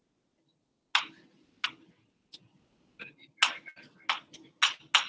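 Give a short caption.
Writing on a board by hand.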